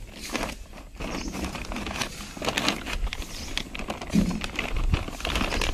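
Plastic sheet lining a fish basket crinkling and rustling, with irregular soft knocks, as large fish are handled and shifted inside it.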